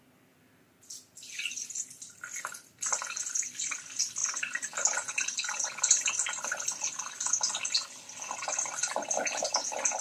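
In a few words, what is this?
pouring liquid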